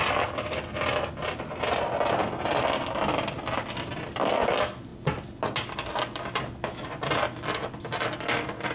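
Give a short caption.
Magnet sliding and tapping over textured drywall by hand: faint, irregular scratching and rubbing with scattered light clicks.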